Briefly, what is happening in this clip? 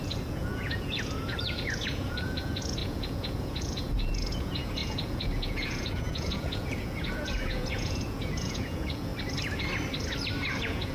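Ambient African bush: scattered short bird chirps and calls over a steady, high insect buzz with a rapid, even pulsing trill.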